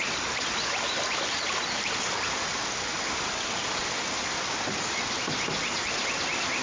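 Insects droning steadily in a high, thin, unbroken buzz over the river ambience, with faint runs of quick chirps and a few light knocks.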